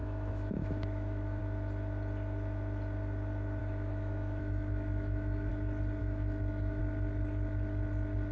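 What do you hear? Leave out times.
Steady electrical hum of aquarium pumps, several constant tones held together over a low rumble.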